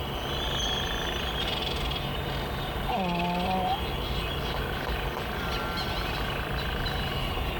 United States Minor Outlying Islands - Laysan albatross soundscape ...
Sand Island ... Midway Atoll ... soundscape ...laysan albatross ... white tern ... black noddy ... bonin petrel ... Sony ECM 959 one point stereo mic to Sony Minidisk ... background noise...